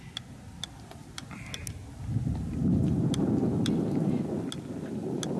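Light, sharp clicks of a golf ball bouncing on a golf club's face, roughly one or two a second. From about two seconds in, a louder low rumble builds up under the clicks.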